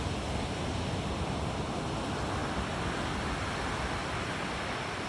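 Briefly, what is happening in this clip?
Ocean surf on a sandy beach.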